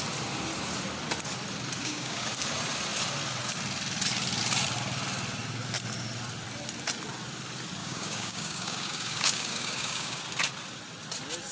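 A small motorcycle engine idling steadily, fading in the last few seconds, over street traffic noise with a few sharp clicks.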